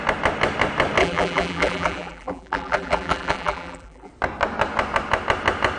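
A wooden carver's mallet tapping a wide gouge in quick, even strokes, about six a second, driving it straight down into the wood. The tapping breaks off briefly twice, about two and a half and four seconds in.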